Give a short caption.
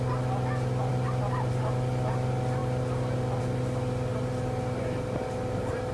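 A Cruisers Yachts motor cruiser's engine running steadily under way: a constant low drone with a steady hum above it, over a rushing haze of wind and water.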